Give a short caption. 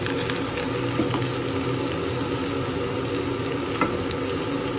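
Egg roll sizzling steadily in a small rectangular tamagoyaki pan over a gas burner, with a few light clicks of the spatula against the pan.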